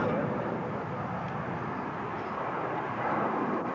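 Jet noise from an RAF Nimrod's four Rolls-Royce Spey turbofans as it flies past, a steady rushing sound.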